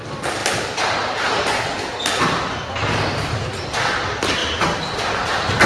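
A squash rally: the ball struck by rackets and hitting the court walls in quick succession, sharp hits roughly every half second to a second ringing in the enclosed court, with a few short squeaks of shoes on the court floor.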